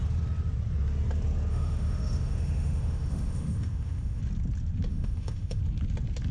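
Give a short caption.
Steady low rumble of wind buffeting the microphone and road noise from a mountain bike being ridden.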